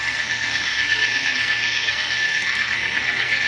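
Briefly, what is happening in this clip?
Kato AC4400CW model diesel locomotive running along the track.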